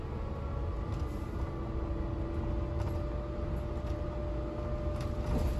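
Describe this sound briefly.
Dennis Trident double-decker bus on the move, heard from the upper deck.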